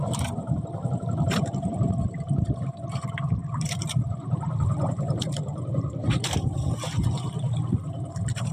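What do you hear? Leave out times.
Steady low rumble and rushing noise aboard a small fishing boat at sea, with frequent short knocks and clicks throughout.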